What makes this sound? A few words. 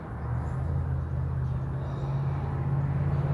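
vehicle engine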